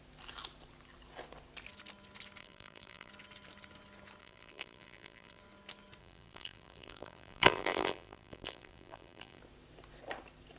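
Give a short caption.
A person chewing and smacking mouthfuls of chicken biryani eaten by hand, with many short wet mouth clicks.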